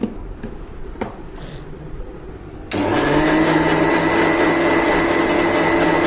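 Electric mixer grinder (mixie) with a steel jar, blending a yogurt and chocolate mixture. It starts abruptly about two and a half seconds in, after a few light knocks, and then runs at a steady whir.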